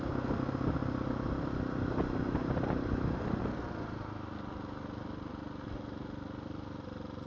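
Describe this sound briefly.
TaoTao TBR7 motorcycle engine running under way, heard from the rider's seat with wind noise.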